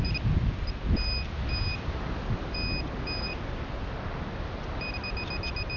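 Handheld metal-detecting pinpointer beeping in the sand: a fast run of high beeps at the start, a few single beeps through the middle, and another fast run near the end, as it sits on a small buried metal target. Low wind noise on the microphone and surf run underneath.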